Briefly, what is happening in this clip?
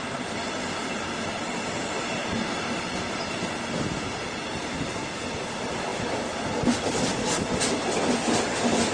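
Passenger train running along the track, heard from the side of a moving carriage: a steady rumble of wheels on rail with scattered clicks.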